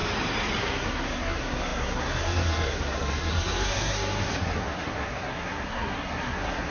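A motor vehicle passing close by on the street over steady traffic noise, its low engine and tyre rumble swelling about two seconds in and fading after about four and a half seconds.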